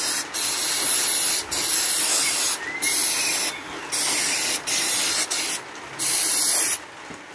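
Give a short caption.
Aerosol contact cleaner hissing from the can in a string of short bursts with brief pauses between them, sprayed onto a freshly water-rinsed motherboard to drive the water off the chips.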